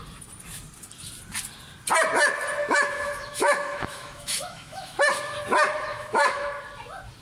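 German shepherd barking for a treat held above it: about one and a half seconds in, a run of sharp barks starts and comes in two bursts, with a steady high-pitched whine between them.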